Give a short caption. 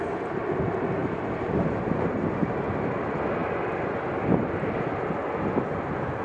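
Jet engines of an Airbus A330-243 (Rolls-Royce Trent 700s) as the airliner comes in to land and touches down, a steady rushing sound. Wind buffets the microphone in short irregular thumps.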